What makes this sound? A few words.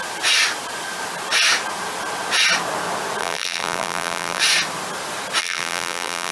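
breathing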